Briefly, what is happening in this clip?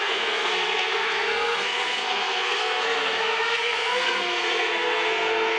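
Several 2011 Formula One cars' high-revving 2.4-litre V8 engines passing through the corners one after another, their overlapping pitches rising and falling with acceleration, braking and gear changes.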